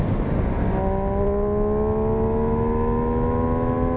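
A 140-horsepower sport motorcycle accelerating hard in a high gear. Its engine note climbs steadily from about a second in, over heavy wind rush on the rider's microphone.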